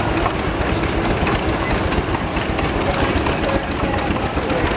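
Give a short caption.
Antique engines running together: a Case steam traction engine and a line of old farm tractors, giving a steady low rumble of fast engine pulses.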